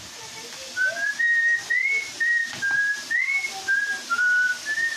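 A person whistling a tune, a string of short single notes stepping up and down, starting about a second in. Potato sticks sizzle faintly in hot oil underneath.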